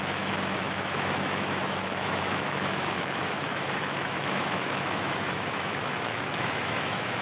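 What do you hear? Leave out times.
Steady heavy rain on a street, with a vehicle driving past on the wet road.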